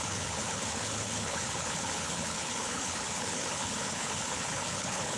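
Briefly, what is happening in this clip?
Steady rush of running water in a small irrigation ditch.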